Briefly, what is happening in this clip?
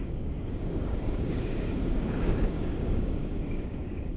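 Airflow buffeting an action camera's microphone in paraglider flight: a loud, steady rush that swells and eases several times.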